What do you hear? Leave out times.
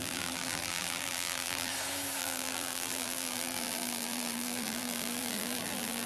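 Super stock diesel Ford Super Duty pickup at full throttle pulling a sled, a loud steady engine drone that climbs a little and wavers.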